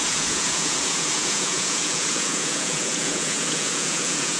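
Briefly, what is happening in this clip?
Small waterfall splashing down a rock face: a steady rush of falling water.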